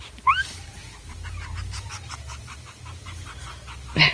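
A Chihuahua puppy gives one short, high, rising squeak about half a second in, followed by the low rumble and rustle of puppies scrambling over a lap.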